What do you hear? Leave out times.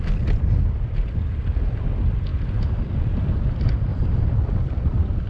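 Wind buffeting the microphone: a steady low rumble with a few faint ticks over it.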